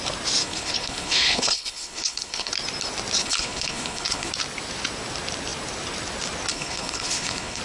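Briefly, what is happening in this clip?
Scattered light clicks and scrapes of a metal end hook being pushed onto the cut end of a nylon zipper and crimped shut with slip-joint pliers, over a steady background hiss.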